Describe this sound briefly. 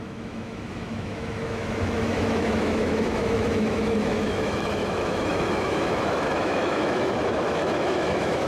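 Freight train hauled by a Taurus electric locomotive approaching and passing at speed.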